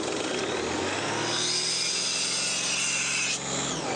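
Diesel engine of an Ingersoll Rand portable air compressor being started on the key after preheating. It comes in suddenly and loud, runs up, and near the end settles into a steady run.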